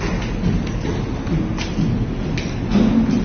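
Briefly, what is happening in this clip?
A scattered series of short, sharp clicks and knocks at uneven intervals over a steady background noise.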